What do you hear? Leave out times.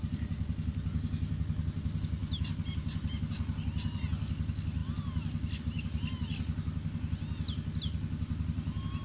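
Newborn kittens mewing while nursing.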